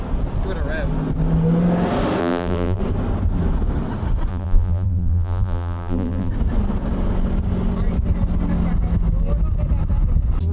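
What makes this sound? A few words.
car engine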